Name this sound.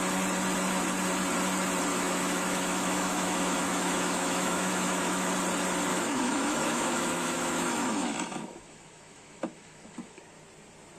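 mixer grinder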